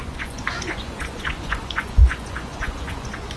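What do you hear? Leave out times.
Kitten lapping water from a stainless-steel bowl.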